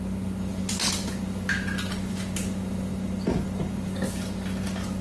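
Extract bottles and a measuring spoon being handled: a few light clicks and knocks, the loudest a thump about three and a half seconds in, over a steady low hum.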